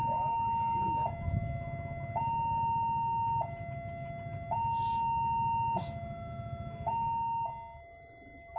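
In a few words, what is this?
crossing siren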